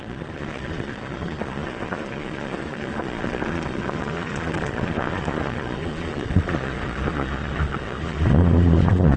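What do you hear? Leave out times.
Wind buffeting the microphone of a rider-mounted camera as a mountain bike descends a rough trail, with steady tyre and riding noise and scattered short knocks and rattles from the bike over bumps.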